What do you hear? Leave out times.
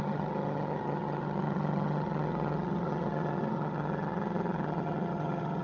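Detroit Diesel 6-71 two-stroke inline-six in a Ford L9000 truck running loud and steady under load on a hill climb, heard from inside the cab.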